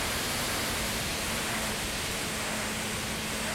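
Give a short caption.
Rushing wind noise on the microphone of the camera riding on a Flyzone Seawind RC seaplane in flight, with the steady hum of its electric motor and propeller underneath.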